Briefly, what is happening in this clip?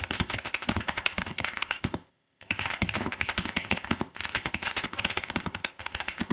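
Fast touch-typing on a Nuphy Air 75 V2 low-profile mechanical keyboard with brown tactile switches.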